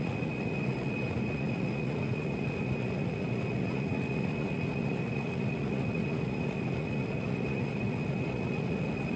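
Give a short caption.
Steady drone of a large 18-megawatt power-plant generator engine running, with a constant high-pitched whine over it.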